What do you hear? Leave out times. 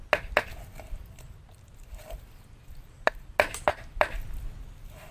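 Heavy cleaver chopping raw pork on a thick round wooden chopping block. It starts with a few single knocks.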